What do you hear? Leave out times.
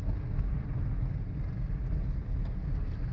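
Steady low road and engine rumble of a moving vehicle, heard from on board.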